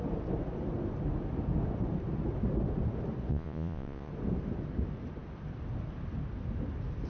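Thunder rumbling long and low over steady rain, swelling in at the start and rising and falling in uneven surges. A brighter hiss joins near the end.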